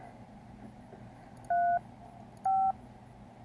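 Two touch-tone telephone keypad beeps, each short and about a second apart: digits being dialled to place a call.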